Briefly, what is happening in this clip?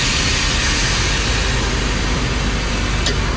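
Heavy-haul Peterbilt 389 rig pulling a loaded lowboy trailer, a steady low rumble of the truck and its tyres heard from the trailer.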